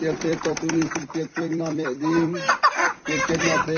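Live white chickens clucking and squawking while carried upside down by the legs, with short bursts of wing flapping.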